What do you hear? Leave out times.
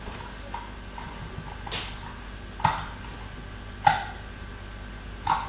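About seven faint, sharp clicks at irregular intervals from the buttons of an Atari ST computer mouse, operated while editing note velocities in a MIDI sequencer.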